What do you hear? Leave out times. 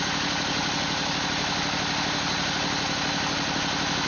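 Large sawmill band saw running steadily, its blade sawing through a very large log. It makes an unchanging drone with several steady hum tones.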